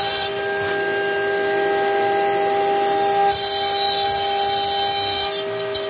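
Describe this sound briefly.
CNC router spindle running with a steady whine as its bit cuts wood.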